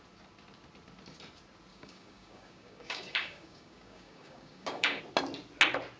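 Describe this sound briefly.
Billiard balls clicking against one another: a few single sharp clicks.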